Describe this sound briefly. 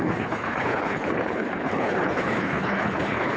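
Rushing air from wingsuit flight buffeting the microphone: a heavy, steady rush of wind noise with a few brief dips in level.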